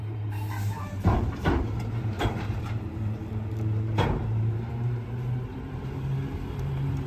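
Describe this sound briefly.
McNeilus rear-loader garbage truck's diesel engine idling.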